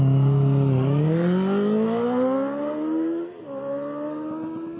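Honda CBR650R inline-four motorcycle engine launching hard from a standstill: revs held steady for about a second, then climbing, dropping as it shifts up about three and a half seconds in, then climbing again as the bike pulls away and grows fainter.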